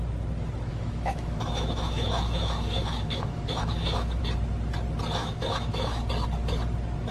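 Wire whisk stirring cake flour and baking powder in a wooden bowl: quick, faint, scratchy strokes of the wires through the powder and against the bowl, starting about a second in.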